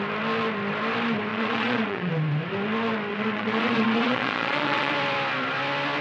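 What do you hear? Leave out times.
Peugeot 405 T16 Grand Raid rally car's turbocharged four-cylinder engine at full race effort, its pitch climbing and dropping over and over through gear changes and corners.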